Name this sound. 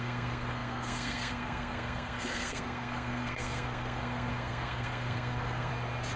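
aerosol spray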